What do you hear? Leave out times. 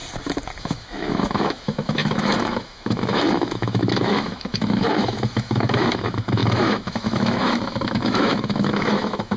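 Footsteps crunching on snow.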